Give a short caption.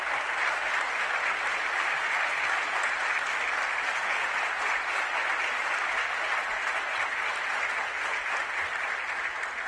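Audience applauding.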